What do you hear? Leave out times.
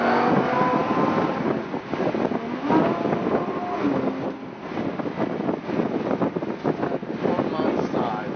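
Supercar engine heard from inside the cabin, running under steady load through the corners.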